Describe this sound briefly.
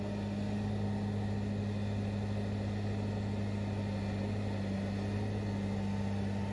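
Komatsu PC350LC hydraulic excavator's diesel engine running under digging load.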